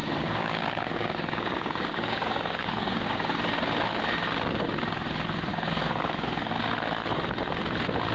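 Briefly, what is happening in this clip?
Helicopter landing: steady loud turbine and rotor noise as it hovers low, settles onto the pad and keeps running on the ground with the rotor still turning.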